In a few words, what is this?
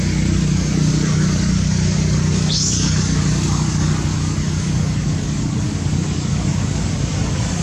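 background rumble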